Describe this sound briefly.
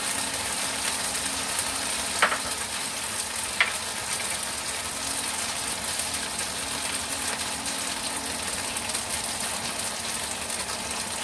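Minced pork sizzling steadily in hot oil in a wok, with a spatula scraping and clicking against the pan as it is stirred.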